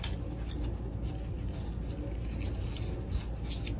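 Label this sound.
measuring spoon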